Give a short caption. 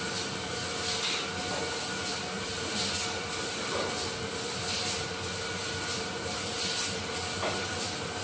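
Factory machinery running.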